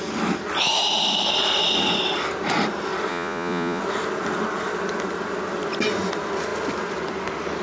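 Honeybee colony buzzing steadily at an open top bar hive. The buzz is louder and higher for a second or so near the start, and a single sharp knock comes about six seconds in.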